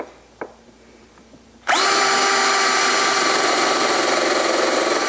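Cordless drill with a countersink pilot bit boring into a plywood roof panel. It runs at a steady speed for about four seconds, starting about two seconds in and cutting off just before the end, after a few light handling clicks.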